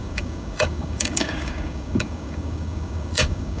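Small metal clicks from a lock pick working the pin tumblers of a 5-pin Medeco high-security cylinder: a few faint ticks and two sharp clicks, about a second in and near the end. The picker takes the last of them for pin five setting at the shear line.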